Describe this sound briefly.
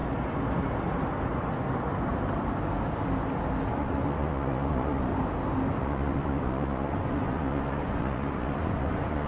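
Steady outdoor background noise: a low rumble with a steady hum running through it.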